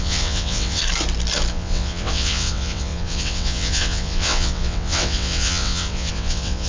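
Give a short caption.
Foil trading-card pack wrappers being torn open and crinkled by hand: a run of short, sharp crackles and rips.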